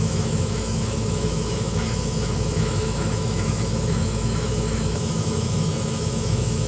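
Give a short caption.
Airbrush paint-spraying setup running: a steady hum under a continuous hiss of air, with short spells of sharper hiss as the airbrush sprays semi-gloss black lacquer.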